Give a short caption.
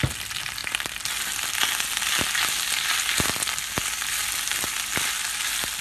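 Spinach leaves sizzling in hot oil in a nonstick frying pan.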